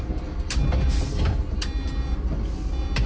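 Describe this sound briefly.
Inside a moving city bus: steady low engine and road rumble, with occasional sharp clicks and knocks from the bus body.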